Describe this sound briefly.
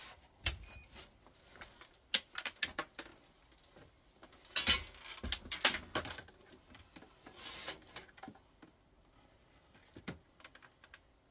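Irregular knocks, clicks and rustling from hands handling a power cable, plug and plastic casing among clutter.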